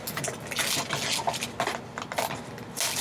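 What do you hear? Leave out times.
Clear plastic shrink-wrap being torn and peeled off a cardboard trading-card box, crinkling and crackling.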